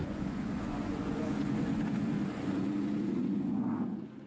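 Ford Mustang V8 engines running at low speed as the cars pull slowly past one after another, a steady low engine note with tyre hiss on wet tarmac. The sound drops away near the end.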